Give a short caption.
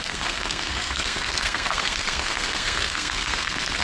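Steady rain falling onto open water, a dense hiss with many separate drop ticks.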